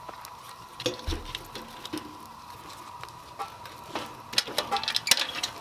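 Wood fire crackling and popping in a small wood-burning tent stove, with a cluster of louder knocks and clicks about four and a half seconds in as a hand works at the firebox.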